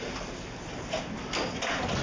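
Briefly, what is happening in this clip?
A door being moved and shut, with scattered knocks and footsteps on a hard floor.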